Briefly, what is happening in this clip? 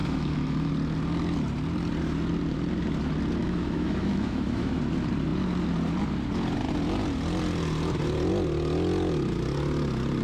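Dirt bike engine running under way, heard from the rider's own bike.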